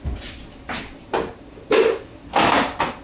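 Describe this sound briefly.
Food containers, packets and fridge drawers being handled as things are taken out of a refrigerator.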